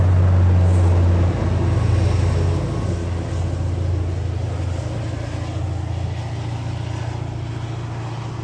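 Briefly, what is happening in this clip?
MBTA commuter rail train pulling out, pushed by its F40 diesel locomotive: the engine's steady low drone.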